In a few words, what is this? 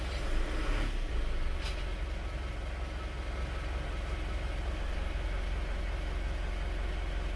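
car engine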